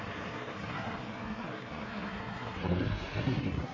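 Wind blowing on the microphone over surf breaking on a sandy beach. Stronger gusts buffet the microphone with a low rumble about three seconds in.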